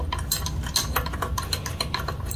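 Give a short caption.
Irregular small metallic clicks and taps of a hex key and small bolts with spring washers being worked into a metal headlight bracket.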